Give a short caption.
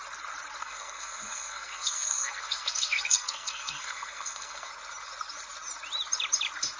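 Several birds chirping.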